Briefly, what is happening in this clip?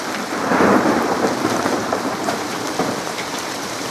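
Rain falling steadily with an even hiss.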